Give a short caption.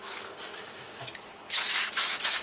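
Paper backing of a large vinyl decal being peeled and rubbed, with faint crinkling.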